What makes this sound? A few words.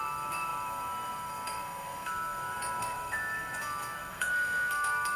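wind chime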